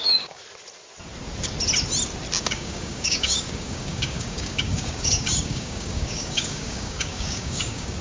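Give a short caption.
Small birds chirping over a steady background hiss.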